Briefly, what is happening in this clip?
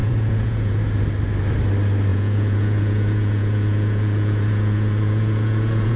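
Kawasaki Z1000's inline-four engine running under way at fairly steady revs.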